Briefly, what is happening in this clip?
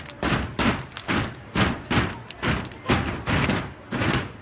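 Fraternity step team stepping: a quick, steady rhythm of sharp stomps and claps, hit together in unison.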